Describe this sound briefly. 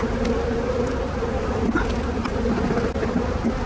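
Honey bees humming steadily from an open hive. Over the hum come a few sharp knocks and clicks from the wooden frames and hive tool being handled.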